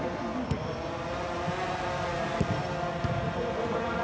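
A football kicked twice on artificial turf during play, sharp thuds about a second in and again past halfway, over a steady background hum and faint players' voices.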